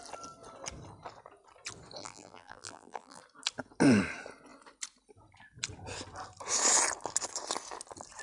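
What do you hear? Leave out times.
Wet chewing and lip-smacking of a man eating boiled pork trotters and rice by hand, a stream of small sticky clicks.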